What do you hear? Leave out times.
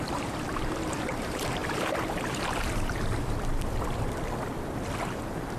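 Water ambience: lapping and splashing water with many small scattered splashes over a steady low rumble.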